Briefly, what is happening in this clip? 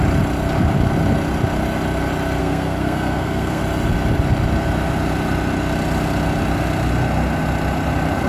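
A tractor engine running steadily while it strains to pull a boat trailer up a ramp, held back by a hull full of water.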